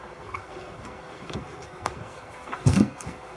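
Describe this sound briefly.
A baby's hands patting, pushing and knocking on a large empty white plastic bin lying on its side, giving irregular taps and knocks.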